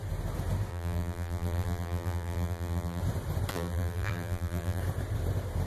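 Two sharp clicks about three and a half seconds in, half a second apart, from the De Tomaso Pantera's door latch being worked as the door is opened, over a steady low hum.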